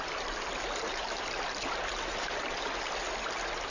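Steady rush of running water from a creek.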